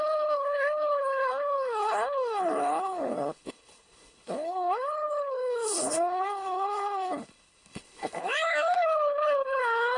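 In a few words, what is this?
cat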